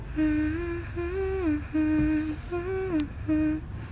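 A woman humming a short tune softly with her mouth closed, in about six brief held notes that glide up and down in pitch.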